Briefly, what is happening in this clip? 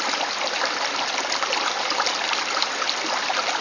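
Small shallow brook trickling over rocks: a faint, steady babble of running water.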